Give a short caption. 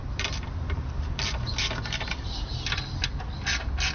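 Rapid, irregular clicking and rattling of nuts and bolts being fastened where new wooden slats meet a cast iron bench frame, over a steady low rumble.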